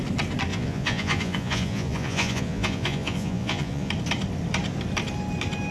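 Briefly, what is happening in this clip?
Mag-Float magnetic algae cleaner with a razor blade scraping algae off aquarium glass: an irregular run of sharp clicks and scratches, over a steady low hum.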